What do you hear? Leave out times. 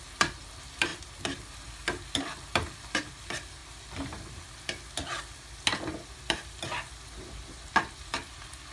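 Onion, garlic and chili frying in melted butter in a wok: a steady sizzle.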